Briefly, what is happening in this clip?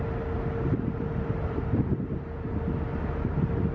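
Wind buffeting the microphone on a ferry's deck, over the low rumble of the ship and its churning wake, with a steady hum.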